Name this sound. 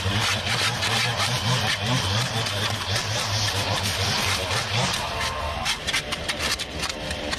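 rake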